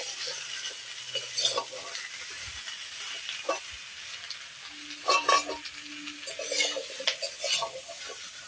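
Cut vegetables sizzling as they fry lightly in oil in a metal karahi. A metal spatula scrapes and clinks against the pan several times as they are stirred, most sharply about five seconds in.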